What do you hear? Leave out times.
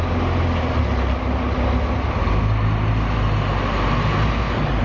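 Scania K400 double-decker coach's rear-mounted diesel engine pulling away under load, its deep note rising and falling in steps.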